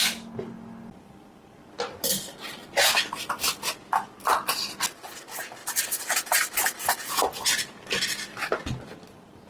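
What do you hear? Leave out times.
Hands handling and pressing white polystyrene foam boards on a cutting mat.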